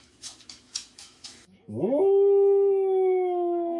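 A Samoyed howls: after a run of light clicks, one long howl begins about two seconds in, rising and then held at a steady pitch, with a brief break near the end.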